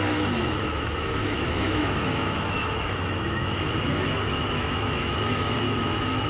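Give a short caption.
Dirt track race car's V8 engine running steadily at speed, heard through an in-car camera in the cockpit, with engine and wind noise filling the sound.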